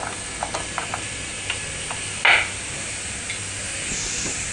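Spatula clicking and scraping against a non-stick frying pan while sautéing diced vegetables and mushrooms: a scatter of light taps, with one sharp knock about two and a half seconds in.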